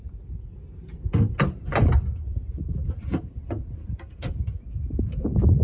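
Sharp clicks and knocks of an RV basement storage door latch and its handle assembly being handled and fitted against the door, several in a row through the middle, with handling noise near the end.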